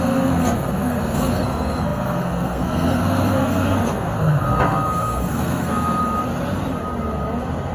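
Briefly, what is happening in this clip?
Cat 950M wheel loader's diesel engine working under load.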